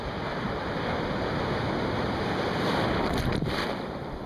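Ocean surf breaking and foaming close to the microphone, a continuous rush that builds to its loudest about three seconds in, with a few sharp splashes at that peak.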